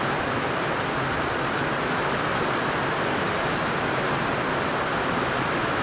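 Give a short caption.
Heavy rain pouring down on the sheet-metal roof of an indoor riding arena, heard from inside as a steady, even hum.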